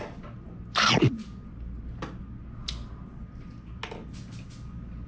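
Metal serving tongs and utensils clicking against dishes and trays a few times as food is served onto a plate. About half a second in there is a single short, loud burst that is louder than the clicks.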